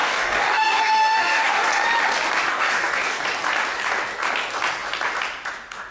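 Audience applause for a solo pianist, with two high held calls from the crowd over it in the first couple of seconds. The clapping thins out and dies away near the end.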